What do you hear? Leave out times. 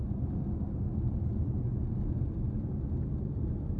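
Car driving at a steady pace, heard from inside the cabin: a steady low drone of engine and road noise, with no revving.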